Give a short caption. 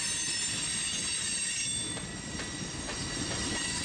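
Loaded coke hopper cars rolling past, their steel wheels rumbling on the rails, with a steady high-pitched wheel squeal over the rumble.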